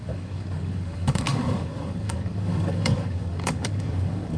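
Scattered light clicks and taps, about seven, the loudest about one and a half seconds in, as multimeter test probes are set onto solder points on a TV circuit board. A faint steady low hum runs underneath.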